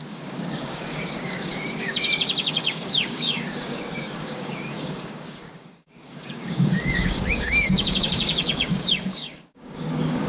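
A songbird singing twice, each time a short phrase of a few whistled notes around a fast, even trill, over a faint outdoor hiss. The sound drops out briefly between the two phrases.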